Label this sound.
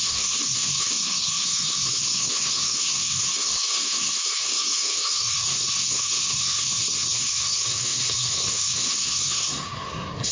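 paint sprayer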